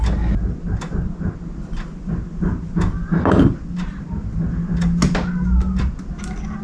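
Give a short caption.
Metal engine parts and hand tools clicking and clinking as they are handled during the clutch-side teardown.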